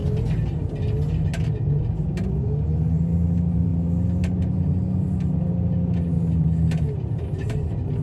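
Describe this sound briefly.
Engine of a loader carrying a junk minivan on its hydraulic forks, running steadily, its pitch dropping and rising again several times as the machine moves and works, with scattered clanks and rattles of metal.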